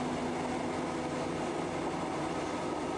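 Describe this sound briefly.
A train running, heard from aboard, with a steady low drone.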